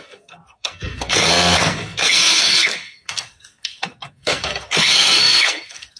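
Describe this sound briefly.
ZHIDA cordless drill-driver backing out screws.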